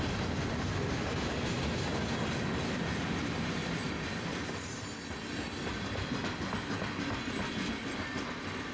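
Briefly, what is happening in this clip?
Freight train tank cars rolling past close by: a steady rumble of steel wheels on rail with clickety-clack over rail joints.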